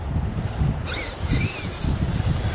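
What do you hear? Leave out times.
Electric motors and gearing of RC scale rock crawlers whining as they crawl over rocks and a log.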